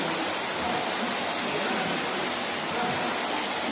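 Steady wash of splashing water from many people exercising in an indoor swimming pool.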